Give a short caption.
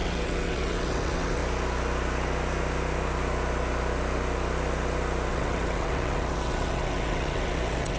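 Honda-powered Black Max 7000-watt portable generator engine running at a steady speed just after starting, an even, unchanging engine drone.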